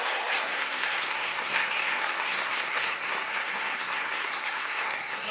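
An audience clapping steadily.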